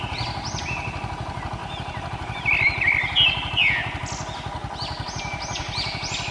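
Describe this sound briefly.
Birds chirping in scattered clusters of short, quick high notes over a faint, steady low hum.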